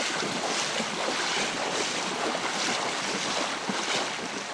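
Floodwater splashing and washing around the legs of a person wading through it, a steady wash of water noise that cuts off abruptly near the end.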